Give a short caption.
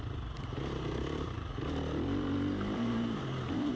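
KTM 350 XC-F dirt bike's single-cylinder four-stroke engine running up and down through the revs as it is ridden along a trail, heard close up from the handlebars.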